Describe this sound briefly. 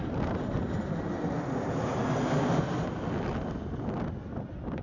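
Airbus A320-family airliner on landing approach passing low overhead.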